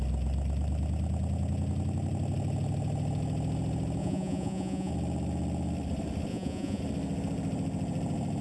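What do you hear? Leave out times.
Ford rat rod's engine pulling on the road, heard from beneath the front end.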